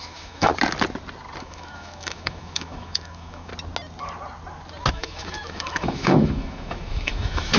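A few sharp clicks and knocks from handheld two-way radios and their cardboard box being handled, spread out over a few seconds.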